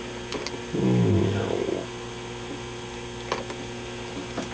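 Steady electrical mains hum made of several held tones, from the running vintage Admiral 20X11 tube television. A short low murmur sounds about half a second in, and a few faint clicks come and go.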